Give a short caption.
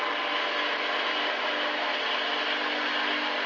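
MEP Shark 652 SXI EVO band saw running and cutting through a steel H-beam with a Bahco 3853 Fabricator blade: a steady, even cutting hiss over the machine's hum, with several steady tones.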